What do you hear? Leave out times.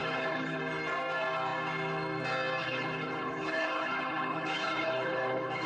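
Church bells of Bern's Heiliggeistkirche, the church by the station, ringing together in a continuous peal. Several bells overlap, each stroke ringing on into the next.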